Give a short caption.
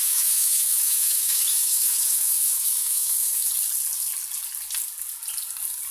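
Diced potatoes and onion sizzling steadily in oil in a large frying pan over high heat.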